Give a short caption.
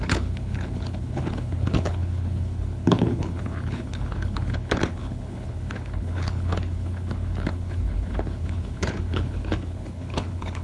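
Irregular light clicks and taps from colored pencils being handled and picked up.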